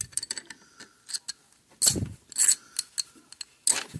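Small metal clicks and scrapes of a steel bearing race being worked along a lead screw shaft, with two sharper metallic clicks about two and four seconds in.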